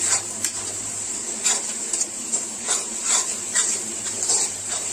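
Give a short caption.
Steel spatula scraping and knocking against a steel kadai as fried onions and spice powders are stirred, in quick, irregular strokes.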